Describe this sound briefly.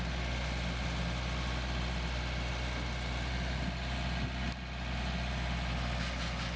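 The Case 1845C skid steer's Cummins 4BT four-cylinder diesel engine running steadily.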